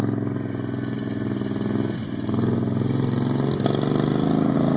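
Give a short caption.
Golf cart's engine running as the cart is driven.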